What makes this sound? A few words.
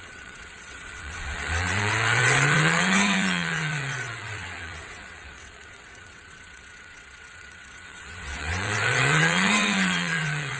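van engine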